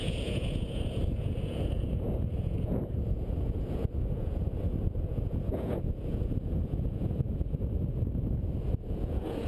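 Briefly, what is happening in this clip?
Wind rushing over the microphone and longboard wheels rolling fast on rough asphalt during a downhill run, a steady loud roar with a few short, brighter hissing stretches in the bends, where the rider puts a gloved hand down.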